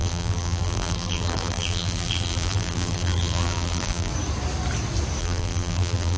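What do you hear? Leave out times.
Outdoor ambience: a steady low rumble under a thin, constant high whine.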